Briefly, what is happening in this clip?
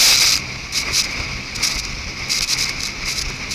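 Rescue boat running at speed through choppy water: a steady rush of wind and spray on the microphone over a low engine hum.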